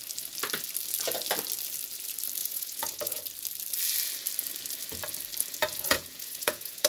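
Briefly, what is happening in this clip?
Sfenj dough frying in hot oil in a nonstick pan.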